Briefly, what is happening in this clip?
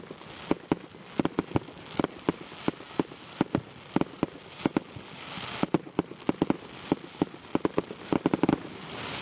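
Fireworks going off in quick succession.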